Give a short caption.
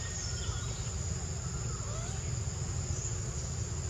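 Forest ambience: insects keep up a steady high-pitched drone over a low steady rumble.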